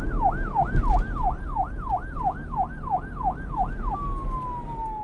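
Emergency vehicle siren on a fast yelp, rising and falling about three times a second over a low rumble. A little after three and a half seconds in it slides into one slow falling tone, then cuts off.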